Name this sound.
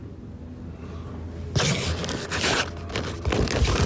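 foam rustling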